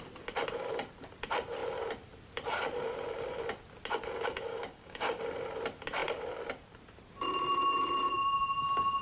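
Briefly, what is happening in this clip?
Scattered clicks and knocks as a rotary desk telephone is handled and dialed.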